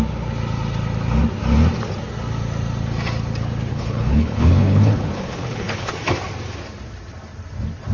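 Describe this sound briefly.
Diesel engine of heavy construction machinery running loud and steady, with its pitch shifting briefly.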